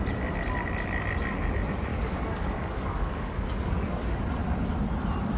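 Low steady rumble of wind on the microphone, with faint croaking frogs in the background, loudest about a second or two in.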